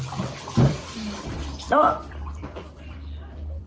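A woman says a short "oh" about halfway through, over a faint, low, steady hum, with a brief low sound about a second in.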